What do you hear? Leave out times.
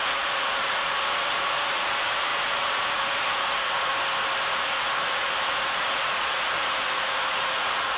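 Model airplane's motor and propeller heard from the onboard camera, holding a steady whine at near-constant pitch under heavy wind rush.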